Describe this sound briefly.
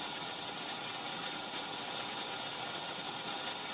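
CNC milling machine's end mill cutting aluminum under flood coolant: a steady whine of the spindle and cut over a coolant hiss.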